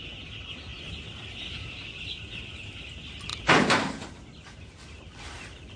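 A large flock of young chicks peeping continuously, a dense high-pitched chorus of many small peeps that is fuller in the first half. About three and a half seconds in, a brief loud rustling noise cuts across it.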